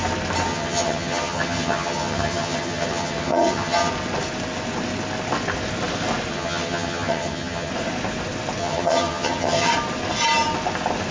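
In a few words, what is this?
chopsticks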